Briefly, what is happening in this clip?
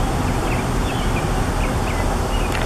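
Outdoor ambience: a steady low rumble with faint, short bird chirps scattered throughout, and a couple of soft clicks.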